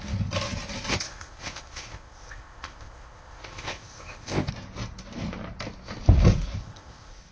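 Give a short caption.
Scattered knocks and handling thumps on bare chipboard flooring.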